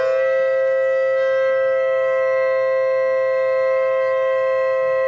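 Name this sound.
shofar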